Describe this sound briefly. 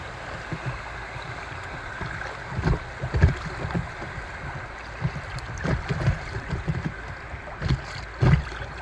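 Fast river current rushing and rippling around an inflatable kayak.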